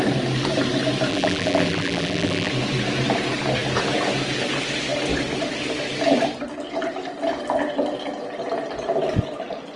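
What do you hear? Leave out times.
Shower water running full from a newly installed shower valve and spraying onto the tiles, with steady humming tones underneath; it is being run to test the valve and let the water get warm.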